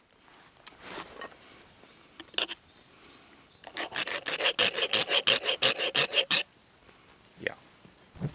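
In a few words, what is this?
hammer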